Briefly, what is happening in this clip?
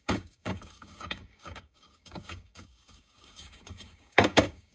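Brass wire brush scrubbing the steel head of a rusty ball peen hammer after an Evapo-Rust soak, knocking off softened rust and white residue.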